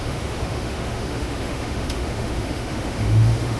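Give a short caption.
Airport fire truck's engine and water pump running steadily under load while the bumper turret sprays, heard from inside the cab as a loud drone with a low hum.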